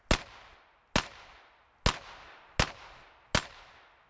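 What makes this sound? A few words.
pistol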